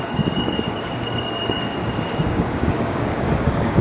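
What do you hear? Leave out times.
City street noise.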